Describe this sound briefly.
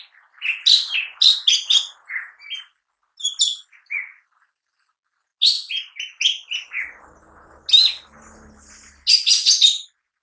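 Male lesser green leafbird (cucak ijo mini) singing energetically: a rapid, varied run of sharp chirps and whistled notes, delivered in phrases broken by short pauses.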